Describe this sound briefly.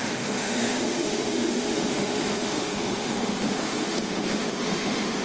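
An Indian Railways WDG-4D diesel locomotive, an EMD two-stroke, hauls a passenger express past at speed. It grows louder as it approaches.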